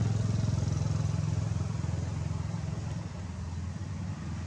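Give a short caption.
A vehicle engine running low and steady close by.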